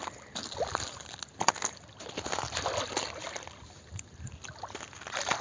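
Shallow lake water sloshing and splashing around a wading angler's legs, with a few short, sharper splashes.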